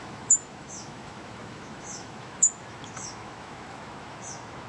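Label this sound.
bird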